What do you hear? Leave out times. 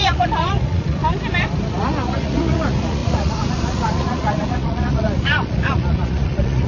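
A vehicle's engine running with a low, steady hum, heard from inside the cab as it creeps along, under a murmur of voices from a roadside crowd.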